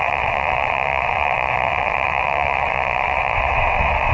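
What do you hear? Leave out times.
Steady hiss of static from an Elecraft KX2 ham radio receiver while it listens on a frequency between calls. The band is noisy, with a high S7 noise floor.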